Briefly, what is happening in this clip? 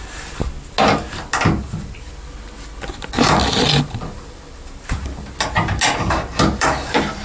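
Wrench tightening the lock nut on a washing machine's adjustable leveling foot: irregular clicks and scrapes of metal as the wrench is fitted and turned in short strokes, locking the foot at its set height.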